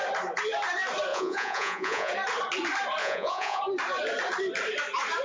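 Hands clapping in a fast, uneven stream, with voices going on over the clapping.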